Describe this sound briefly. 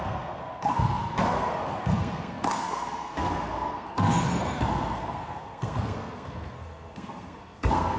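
A four-wall handball rally.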